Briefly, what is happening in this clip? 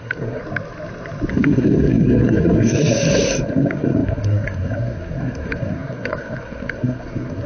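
Scuba diver breathing through a regulator underwater.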